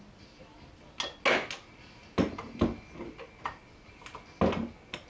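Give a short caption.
Metal hand tools clicking and clinking as a socket wrench works the Y-pipe nuts in a snowmobile engine bay. The clicks are irregular.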